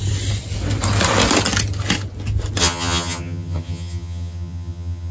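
Rustling and crinkling as a mesh tote bag and its contents, a fabric drawstring pouch and plastic-wrapped amenities, are handled, in several short bursts with a sharp click in between. A low steady hum runs underneath.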